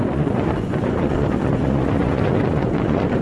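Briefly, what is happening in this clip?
Loud wind buffeting the microphone, a steady low rumbling rush with small dips in strength.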